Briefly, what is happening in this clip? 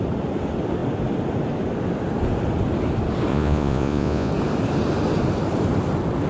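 Sea surf breaking and washing around close by, a steady rushing of foaming water.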